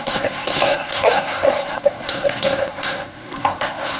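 Wire whisk beating a thin gram-flour batter in a stainless steel bowl, its wires clinking against the metal two or three times a second, easing off after about three seconds.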